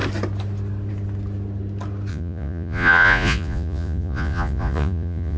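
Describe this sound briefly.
A cardboard appliance box being opened by hand.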